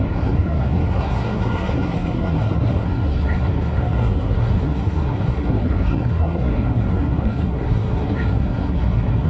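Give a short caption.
A double-stack container train's well cars rolling past close by: a steady rumble and clatter of steel wheels on the rails. A faint steady high-pitched tone runs above it.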